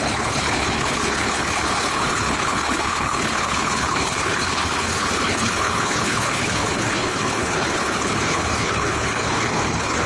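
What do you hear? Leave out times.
Diesel engines of fire trucks moving slowly past at close range: a steady, heavy, low engine note.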